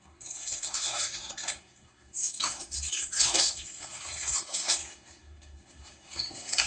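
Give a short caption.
Dishes and cutlery clinking and clattering at a kitchen sink in irregular knocks, with some splashing water.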